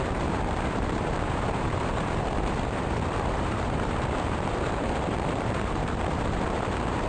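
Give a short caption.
Steady, loud rush of wind and running noise from a moving electric passenger train, heard at an open carriage window.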